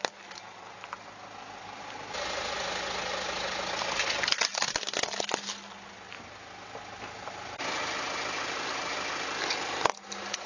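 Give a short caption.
A car engine idling while a tyre rolls slowly over plastic toys and crushes them.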